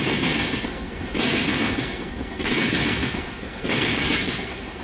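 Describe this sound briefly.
Freight train of railroad tank cars rolling past.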